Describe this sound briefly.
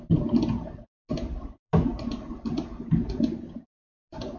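Computer mouse and keyboard clicks picked up by a poor desk microphone. They come in short bursts of clicking with room noise, separated by dead silence.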